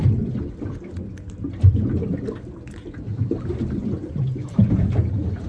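Water lapping and slapping against a small boat's hull, with a few short knocks.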